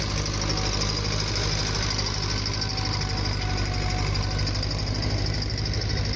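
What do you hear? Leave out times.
A 1964 David Brown tractor's engine running steadily under load, pulling a harrow across a paddock, with a faint squeal that comes and goes over it.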